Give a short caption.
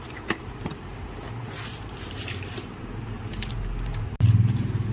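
Cardboard packaging being handled and pulled apart: scattered clicks and scrapes.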